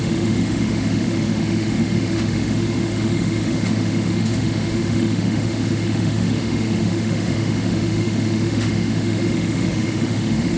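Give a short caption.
Steady cabin noise inside a Boeing 777-300ER on the ground, a low even drone with a faint high whine running through it.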